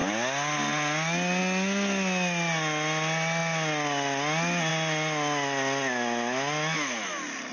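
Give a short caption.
Two-stroke Echo chainsaw cutting into a thick wooden beam: three long cuts with the engine held under load, and between them the engine drops off and is blipped up in short, quick revs.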